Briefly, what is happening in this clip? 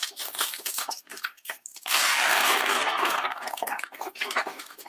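An egg omelette sizzling in a frying pan.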